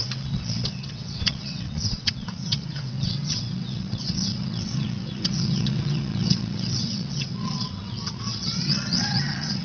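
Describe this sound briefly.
Birds chirping in quick high trills throughout, with a few longer calls and chicken clucks among them and scattered small clicks.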